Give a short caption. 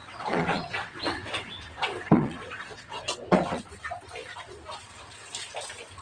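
Farmyard animal calls, chicken clucks among them, with scattered splashes and knocks of water sloshed from a bucket onto a wet concrete pig-pen floor.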